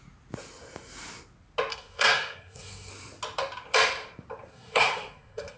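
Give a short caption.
Rotary power selector switch on a Solac oil-filled radiator heater clicking as it is turned through its positions.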